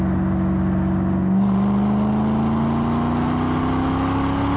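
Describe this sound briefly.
Chevrolet Corvette V8 exhaust heard at the quad tailpipes, running steadily.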